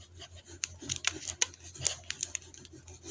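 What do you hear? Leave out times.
A small dog snuffling through a fleece snuffle mat, rustling the strips and crunching on the small treats it finds.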